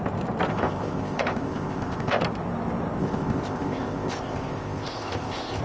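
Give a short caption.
A steady low motor hum, with a few sharp clicks and knocks as a cast net is hauled aboard and emptied into a plastic basket on the boat deck.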